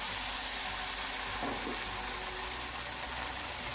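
Hot oil with fried onions sizzling as it is poured over thick hareesa in an aluminium pot, a tempering (tadka) step. The hiss slowly dies down, with a light knock about one and a half seconds in.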